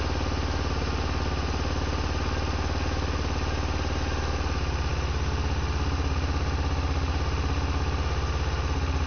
Sound effects > Vehicles
Kawasaki Versys 650cc '07 - Engine Work (Start / Stop)
Recorded on TASCAM - DR-05X. My bike - Kawasaki Versys 650 cc (no ABS version) - 2007.
engine, kawasaki, motor, motorbike, motorcycle, rev, versys